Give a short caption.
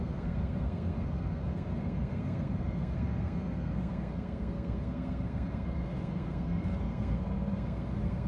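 Onboard running noise of a Bombardier Flexity light rail vehicle pulling away and gathering speed: a steady hum with a motor whine that slowly rises in pitch as it accelerates.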